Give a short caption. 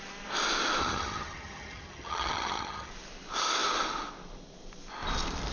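A man breathing heavily.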